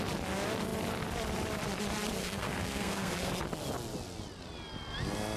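Drone motors and propellers running with wind buffeting the onboard microphone. About four seconds in, as the drone sets down on the roof, the whine falls in pitch and gets quieter, then rises again briefly near the end.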